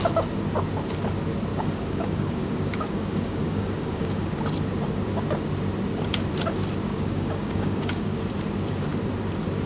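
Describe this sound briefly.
Scattered small clicks and scratches from a young English guinea pig moving against the wooden lattice and netting of its pen, over a steady low hum.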